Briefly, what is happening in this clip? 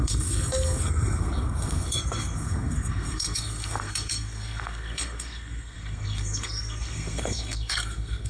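Metal spoons clinking and scraping on plates as people eat.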